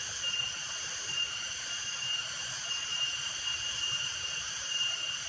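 Steady chorus of insects in the trees, several high shrill notes held together, one of which breaks off and starts again every second or so.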